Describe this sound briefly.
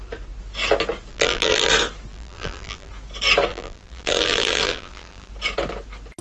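Stainless steel pet food bowls clanking on a wooden floor as a cat paws at them, a run of irregular sudden clatters.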